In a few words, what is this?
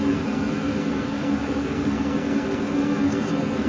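machine hum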